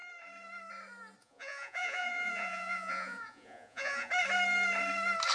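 Smartphone alarm sounding a rooster crow, three crows getting louder each time, over the phone's vibration buzzing against the surface in pulses about a second long every two seconds.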